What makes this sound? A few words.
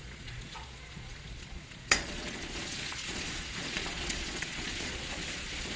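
frying food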